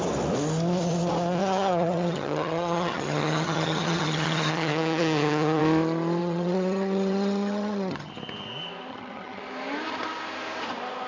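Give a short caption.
Rally cars flat out on a gravel special stage, one pass after another, each engine note climbing hard and dropping sharply at each gear change or lift.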